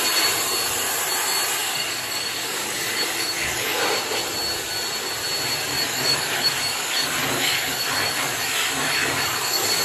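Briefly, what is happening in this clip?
Handheld air blower running steadily: a loud rushing blast of air with a thin, steady high whine, blowing leftover degreaser out of the cracks and drawer seams of a metal tool chest.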